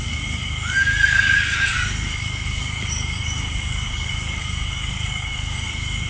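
A horse whinnies once, about half a second in, for about a second.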